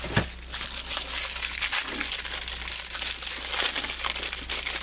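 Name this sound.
tape runner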